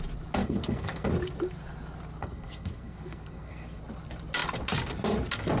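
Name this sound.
landing net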